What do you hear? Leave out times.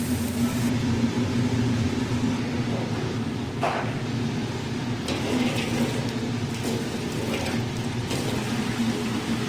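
Commercial kitchen noise: a steady hum of equipment under a continuous hiss, with a few scattered sharp knocks of utensils or pans.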